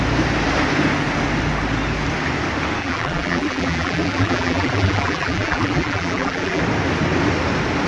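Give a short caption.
Fast-running floodwater rushing steadily across a street.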